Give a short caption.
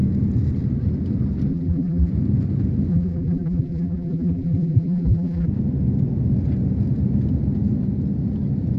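Steady, loud rumble of jet engines and rushing air heard inside an airliner cabin as the plane climbs after takeoff.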